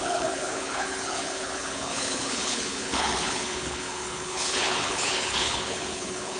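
Steady mechanical hum with two held tones, broken by bursts of rushing hiss about three seconds in and again around five seconds in.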